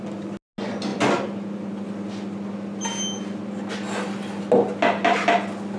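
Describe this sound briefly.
Scattered wooden knocks and clatter as a wooden pasta chitarra is handled on a steel worktop: an egg-pasta sheet is laid on its strings and pressed through with a rolling pin to cut tagliolini.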